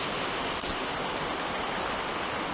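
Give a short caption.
Steady rush of flowing river water.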